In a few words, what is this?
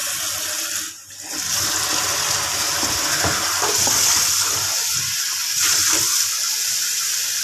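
water tap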